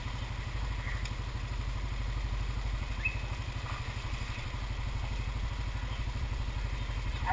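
Steady low rumble of a dog-drawn rig rolling over a gravel road, with a brief faint high whine about three seconds in.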